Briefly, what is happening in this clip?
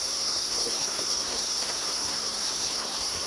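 Steady rush of a forest stream flowing over rocks, with a constant high-pitched insect buzz above it.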